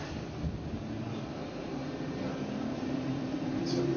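Stockholm Metro C14 train pulling away from a station, heard from inside the car: a low whine from the traction motors that begins to rise steadily in pitch as the train accelerates, over the rumble of the car. A brief hiss near the end.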